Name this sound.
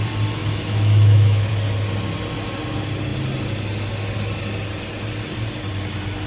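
machinery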